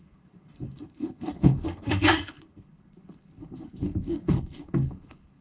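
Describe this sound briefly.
Table knife sawing through a steak with quick back-and-forth strokes, in several bouts with pauses between.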